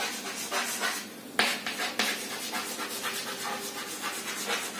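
Chalk writing on a chalkboard: faint, short scratchy strokes, with a sharper tap about one and a half seconds in.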